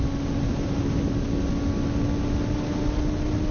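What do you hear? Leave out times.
Benelli motorcycle engine pulling through one gear.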